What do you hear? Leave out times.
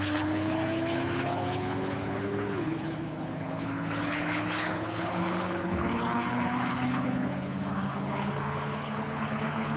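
Several sports car engines at high revs on a race circuit, overlapping. Their pitch climbs as they accelerate and drops back sharply at each upshift.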